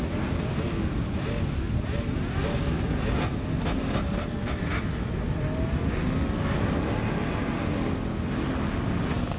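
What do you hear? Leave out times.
Many motorcycle engines running at once, idling and being revved, with the pitch of single engines rising and falling over a dense, steady mass of engine noise.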